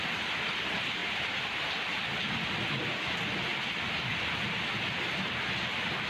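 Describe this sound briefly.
Heavy monsoon rain falling steadily on garden foliage and ground, a loud, even hiss. Low rumbles come and go beneath it.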